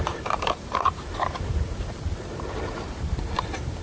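Small hard plastic stove cases being opened and handled: a run of light clicks and taps, the sharpest about a second in, then a single faint click near the end.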